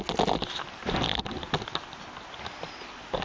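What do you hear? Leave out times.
Camera handling noise.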